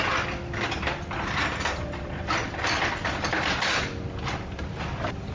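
A string of short, irregular clicks and scrapes, about a dozen over several seconds, over a steady low hum.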